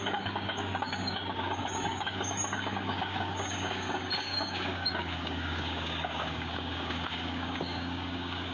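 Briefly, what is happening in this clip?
Caterpillar D6R XL crawler dozer's diesel engine running under load while the dozer works into the brush.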